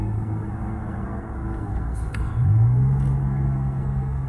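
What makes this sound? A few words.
motor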